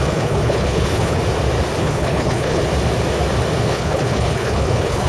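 Steady low engine drone and churning water of a Sakurajima car ferry moving close by.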